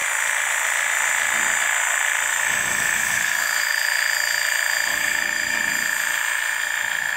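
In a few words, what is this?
hair clippers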